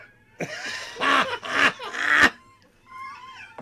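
Loud laughter in several bursts from about half a second in, loudest between one and two and a half seconds, then a quieter voice near the end.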